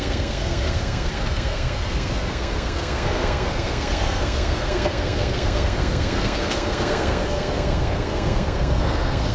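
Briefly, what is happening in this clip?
Steady rush of wind over the microphone and tyre noise on wet pavement from a bicycle ride through city traffic.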